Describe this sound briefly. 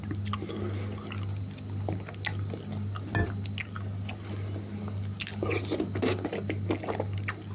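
Close-miked chewing and biting of beef offal and bread, with wet mouth smacks and scattered clicks, and a spoon scraping the plate. A steady low hum runs underneath.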